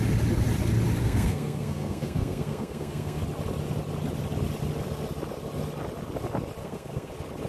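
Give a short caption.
Small fishing boat's engine running steadily under way, with water rushing past the hull and wind buffeting the microphone. The mix changes abruptly several times.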